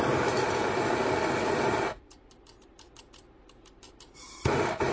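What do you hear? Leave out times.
Handheld gas torch hissing as its blue flame heats a brass stuffing tube for soldering.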